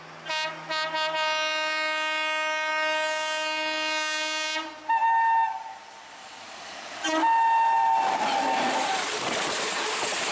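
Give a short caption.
Electric locomotive's multi-tone horn sounding as an express train approaches.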